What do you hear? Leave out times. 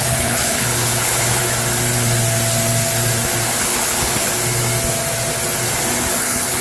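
Upright bagless vacuum cleaner running on carpet with a steady motor whine and rushing air, sucking up small crunchy fragments with a crackling crunch.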